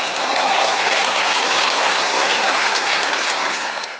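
Audience applause, a hall full of people clapping, building up over the first half second and then holding steady.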